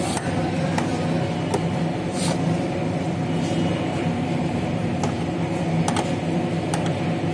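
A steady low mechanical drone, like an idling engine, with scattered light clicks and knocks of engine-bay parts being handled and fitted.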